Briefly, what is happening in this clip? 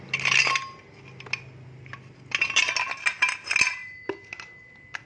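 Metal grass-trimmer spare parts (clutch drums, clutch housings and gear heads) clinking and clattering as they are handled and set down on a concrete floor, in irregular knocks with several quick bursts of clatter.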